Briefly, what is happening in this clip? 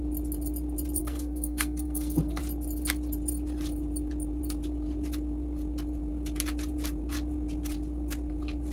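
Scattered light clinks and clicks of metal bangles and a spatula as frosting is spread over a cake, with a steady low hum beneath.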